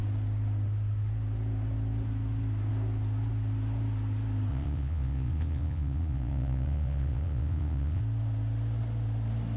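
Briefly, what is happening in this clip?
ATV engine running with a steady low hum, its note rising and dipping a little now and then as it crawls through mud ruts and puddles.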